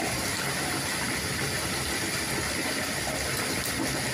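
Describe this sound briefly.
A pot of curry boiling on the stove: a steady hiss with faint bubbling ticks.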